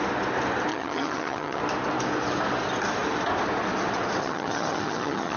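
Heavy lathe running with a huge forged steel shaft turning in it: a steady mechanical hum and rumble with scattered light clicks and knocks, one sharper knock about three seconds in.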